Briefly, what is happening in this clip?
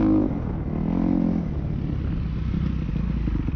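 Motocross bike engine heard from on the bike, revving up and down as the throttle is worked.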